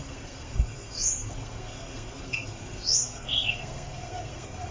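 Birds chirping: short, sharp chirps that sweep downward, one every two seconds or so, over a low steady hum. A soft low thump comes about a second in.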